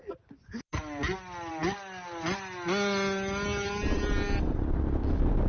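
Motorcycle engine accelerating hard through the gears, its pitch climbing and dropping back at each shift, then holding a steady high note. Near the end the engine gives way to wind rushing over the microphone.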